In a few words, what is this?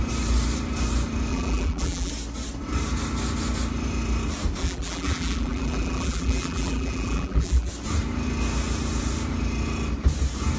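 airbrush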